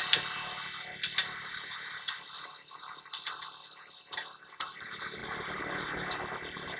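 A hammer striking the steel of a truck's front brake backing plate and steering knuckle, giving sharp metallic clanks at irregular intervals, about ten blows in all, some in quick pairs and triples.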